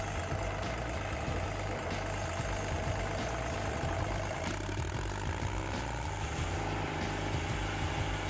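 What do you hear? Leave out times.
Carlton stump grinder's engine running steadily.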